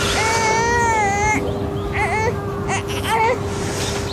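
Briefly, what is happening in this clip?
An infant crying faintly in short cries.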